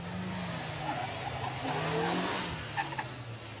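Renault Twingo RS's 1.6-litre four-cylinder engine driven hard on an autoslalom run, its pitch rising and falling as it accelerates between turns and sinking near the end as the car slows. There is a burst of tyre noise about two seconds in.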